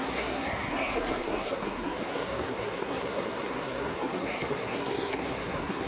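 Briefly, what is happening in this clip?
Steady rushing of flowing water, with a few short faint chirps now and then.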